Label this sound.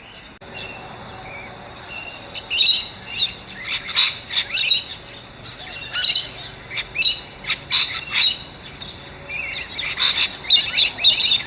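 lorikeet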